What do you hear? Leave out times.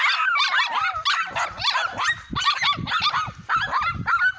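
Several dogs barking and yelping without a break, their high barks overlapping in a dense chorus as they hold a cornered tegu lizard at bay.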